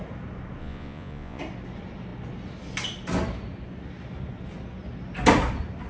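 Wooden wardrobe doors being shut: two sharp knocks about a second apart near the end, the second deeper and heavier. A quieter clatter about three seconds in as a shirt is taken from the wardrobe.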